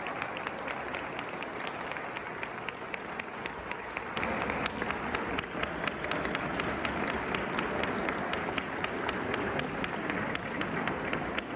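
Audience applauding, a dense patter of many hands clapping that swells about four and a half seconds in.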